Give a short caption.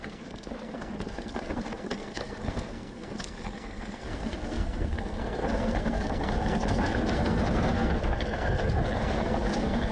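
Mountain bike rolling fast down loose, rocky dirt singletrack: tyres crunching over gravel and stones, the bike rattling and knocking over rocks, and wind rumbling on the microphone.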